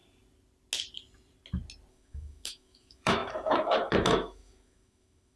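Handling knocks and clicks: a few scattered sharp clicks, then a denser run of knocks about three seconds in, as the trace heating cable and tools are handled and set down on a wooden desk.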